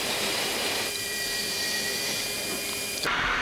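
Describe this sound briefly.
Steady jet engine and airflow noise inside an F-16D Fighting Falcon's cockpit.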